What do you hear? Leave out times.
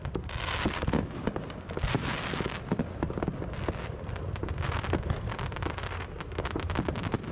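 Fireworks going off without a break: a dense crackle of pops and bangs with several louder bangs.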